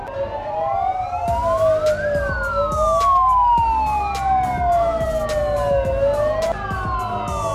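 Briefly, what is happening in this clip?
Sirens of several firefighting motorcycles wailing together, out of step with one another.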